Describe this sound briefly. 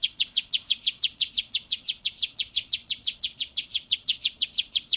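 Plain prinia (Indonesian 'klik-klik', ciblek sawah) calling in long runs of rapid, evenly repeated sharp clicking notes, four runs with short pauses between.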